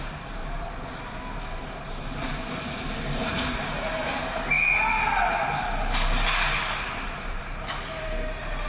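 Ice hockey rink during play: skates scraping and carving the ice over the steady hum of the arena. A short, loud high-pitched sound comes about halfway through, then two sharp cracks a second or so later as play crowds the net.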